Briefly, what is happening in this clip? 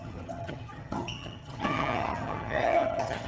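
Tennis ball struck by a racket.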